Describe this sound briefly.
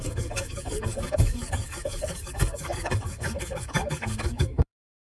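Wire whisk scraping and rattling fast against a stainless steel saucepan while whisking a white sauce.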